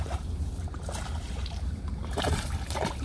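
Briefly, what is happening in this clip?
A hooked fish splashing and thrashing at the water's surface as it is reeled in. The splashes come in several bursts.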